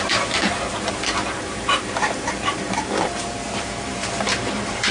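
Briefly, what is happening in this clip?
English cocker spaniel panting.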